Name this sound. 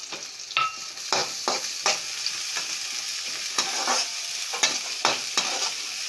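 frying food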